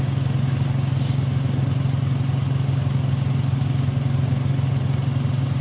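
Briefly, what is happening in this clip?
Caterpillar ultra-high-reach demolition excavator's diesel engine running steadily with a deep drone, with a few faint cracks and knocks of concrete being broken up by its jaws.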